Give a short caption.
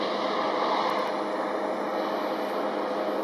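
Jet airliner engines making a loud, steady roar, first a Boeing 767-200 rolling out in reverse thrust after touchdown.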